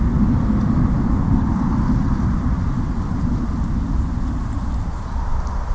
Aldingham, UK - Garden sounds
in my garden: traffic, birds, breeze blowing through the grasses and plants and distant planes. Recorded under a bright blue sky with a Tascam DR-05